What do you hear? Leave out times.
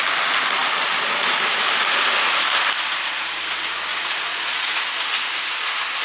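OO gauge model train running on the layout's track.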